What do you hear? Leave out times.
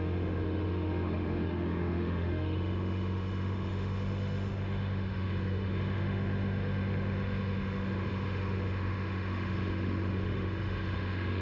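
Yamaha Grizzly ATV's single-cylinder engine running hard at speed, steady and loud.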